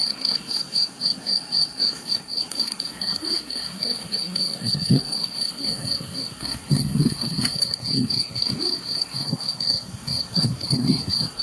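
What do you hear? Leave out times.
A cricket chirping steadily.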